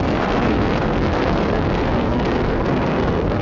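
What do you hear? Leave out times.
Steady wind buffeting and road noise with an engine drone underneath, picked up by the microphone of a camera on a moving vehicle. It is loud enough to sit at full scale throughout.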